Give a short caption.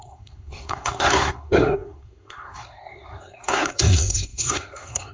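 Pet budgerigars in a wire cage: short chirps and scratchy chatter mixed with sharp clicks.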